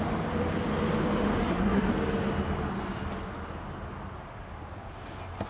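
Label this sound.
vehicle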